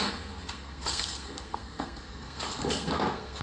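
A Samsung front-loader's plastic outer tub and drum being lifted and shifted out of the washer cabinet: a series of short knocks and scrapes.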